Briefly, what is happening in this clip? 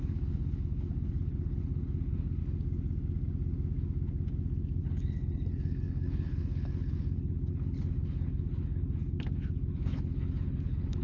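Steady low rumble of a pickup truck towing a bass boat on its trailer, heard from the boat.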